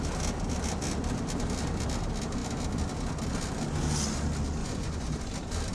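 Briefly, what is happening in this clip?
Car driving, heard from inside the cabin.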